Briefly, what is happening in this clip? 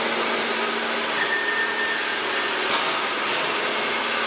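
Steady machinery noise, an even rush with no breaks.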